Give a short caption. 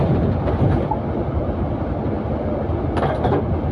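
Double-decker bus heard from inside its upper deck while under way: steady engine and road noise with frequent knocks and rattles.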